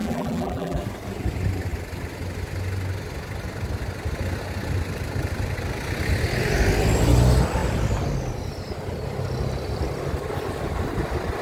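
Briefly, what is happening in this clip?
A narrow-gauge sugar cane train running.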